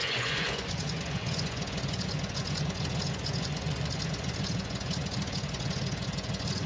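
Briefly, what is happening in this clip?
A 1965 Corvair Monza 110's freshly rebuilt air-cooled flat-six, fitted with headers, is started.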